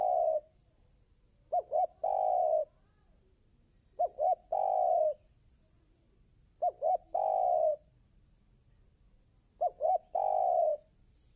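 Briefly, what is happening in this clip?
Spotted dove cooing.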